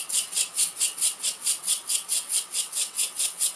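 Steel wire brush scrubbed back and forth over a copper-nickel Soviet coin, a fast, even scratching at about seven strokes a second. The scrubbing helps strip the green oxide loosened by electrolysis.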